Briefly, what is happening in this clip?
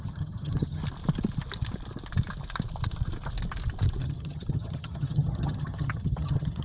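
Underwater sound picked up by a submerged camera: a steady low rumble of moving water, with gurgling and many small scattered clicks and crackles.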